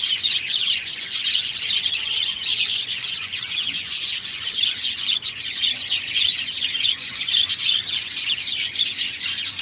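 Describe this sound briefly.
Dense, continuous high-pitched chirping and chattering of many small birds, with no let-up.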